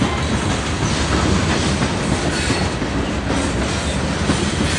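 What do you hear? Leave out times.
Potash covered hopper cars of a freight train rolling past steadily, the wheels rumbling and clicking over the rail joints.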